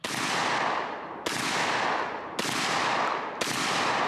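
MAC 1014 12-gauge semi-automatic shotgun, gas-operated, firing four shots of 00 buckshot about a second apart, each a sharp blast with a long ringing tail. The action cycles and feeds properly on every shot, a sign that this hot 00 buck load gives the gas system enough power to work the bolt.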